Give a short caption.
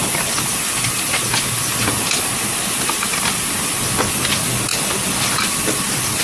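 Scattered light clicks and knocks of plastic push clips and screws being worked out of a car's plastic underbody engine cover, over a steady background hiss.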